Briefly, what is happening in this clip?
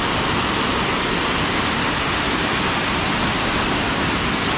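Steady rushing of falling water from the Konaka waterfalls, a tall, narrow mountain waterfall, heard as an even, unbroken hiss across the gorge.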